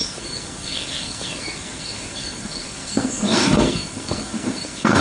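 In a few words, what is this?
chirping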